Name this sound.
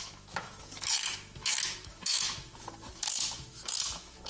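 ratchet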